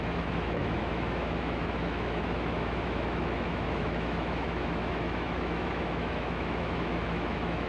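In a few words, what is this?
background noise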